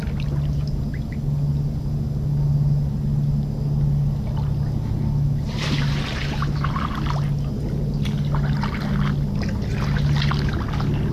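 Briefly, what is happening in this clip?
Kayak paddle blades dipping and splashing into calm water, stroke after stroke, with water trickling off the blades.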